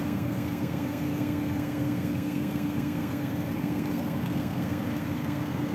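A steady mechanical hum holding one constant tone over a rumbling noise, unchanging throughout.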